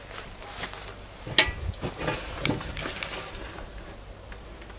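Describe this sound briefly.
Light clicks and knocks of hands handling tools and the battery.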